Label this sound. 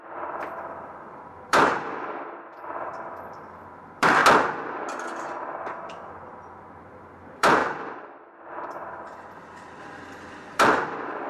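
pistol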